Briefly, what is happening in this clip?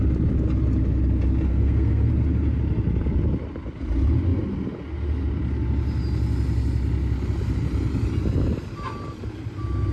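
Cummins ISX diesel of a fully loaded International ProStar dump truck running as the truck maneuvers.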